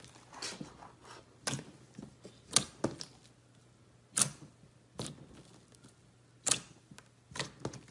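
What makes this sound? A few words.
slime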